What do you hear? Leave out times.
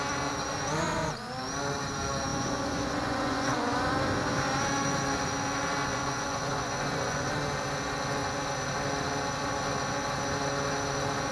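Quadcopter drone's electric motors and propellers whining steadily in flight, heard close from the drone's own camera.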